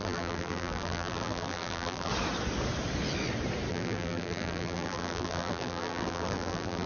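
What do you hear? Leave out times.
Surf breaking on a sandy beach.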